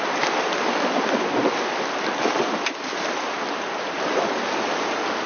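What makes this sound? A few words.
rain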